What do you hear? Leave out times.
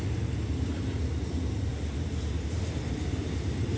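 Passenger train coaches rolling past as the train pulls out of the station, a steady low rumble of wheels on the rails.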